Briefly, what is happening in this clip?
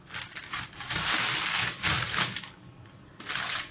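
A knife sawing through a crunchy baked pizza crust on baking parchment.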